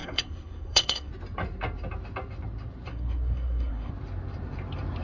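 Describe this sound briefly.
Socket ratchet clicking in quick runs as the two 18 mm caliper bracket bolts are backed out.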